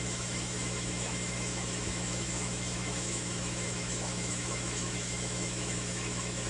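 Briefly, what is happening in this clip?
Steady low hum with an even hiss over it, typical of an aquarium's filter or air pump running.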